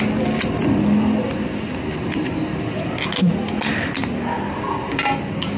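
Small clear plastic microSD card case being handled and pried open by hand: several sharp plastic clicks and snaps, the loudest a little past halfway.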